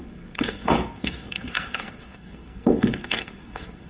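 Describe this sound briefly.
An egg knocked on a ceramic plate.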